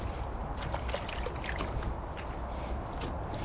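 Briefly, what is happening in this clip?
Hand car wash with a wet cloth and buckets of water: water sloshing and dripping.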